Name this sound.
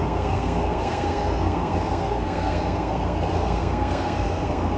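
breathing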